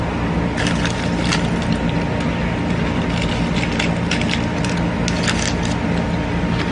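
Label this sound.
wafer crunching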